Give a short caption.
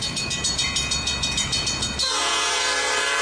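Diesel locomotive air horn sounding the grade-crossing signal: two long blasts, one short, and a final long one, over the ringing of the crossing bell. Low locomotive engine rumble is heard before the horn starts and again after it stops.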